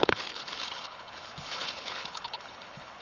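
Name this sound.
hand digger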